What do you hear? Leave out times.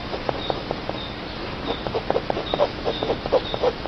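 Pen tip scratching on paper in quick short strokes, bunched in bursts.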